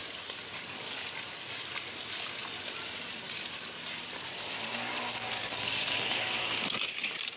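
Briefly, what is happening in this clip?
Noise of moving through shallow floodwater.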